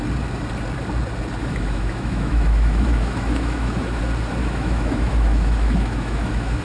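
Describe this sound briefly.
An off-road vehicle's engine runs as it drives over rough gravel and into a muddy water crossing, with water washing and sloshing around it and wind on the microphone.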